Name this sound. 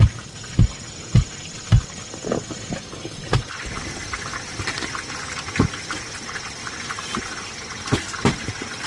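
knocks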